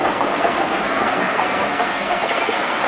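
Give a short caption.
A diesel-hauled passenger train passing close by.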